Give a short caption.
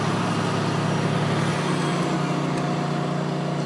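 Workover rig's diesel engine running under load.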